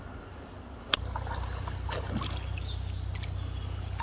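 Canoe paddle strokes and water moving along the hull, under a steady low rumble that steps up with a sharp click about a second in.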